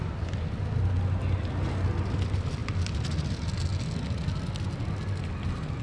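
Outdoor ambience in a paved pedestrian street: a steady low rumble with a few faint clicks and distant voices of passers-by.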